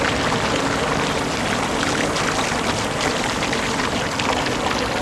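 Harbour water lapping against the quay and moored boats: a steady watery wash with small splashes throughout.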